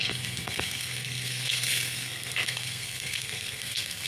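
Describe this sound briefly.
Meat sizzling on a charcoal grill: a steady hiss with scattered sharp pops and crackles.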